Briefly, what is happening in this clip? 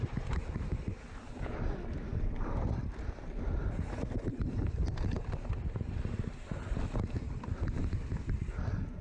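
Mountain bike riding fast down a dirt trail: tyres rolling over packed dirt and the bike rattling and knocking over bumps, with wind buffeting the microphone.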